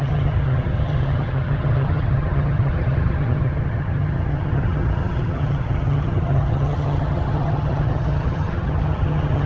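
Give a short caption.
Steady low drone of a truck's diesel engine with road noise while the truck is moving.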